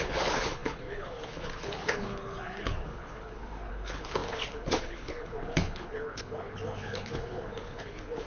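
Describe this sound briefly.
Soft, scattered taps and rustles of cardboard and foil wrappers as a trading-card hobby box is torn open and its stack of packs is pulled out by hand.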